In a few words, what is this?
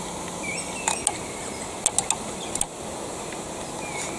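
camera handling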